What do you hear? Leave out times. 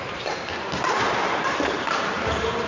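Badminton rally: rackets striking a shuttlecock in a series of sharp smacks, each ringing briefly in a large hall.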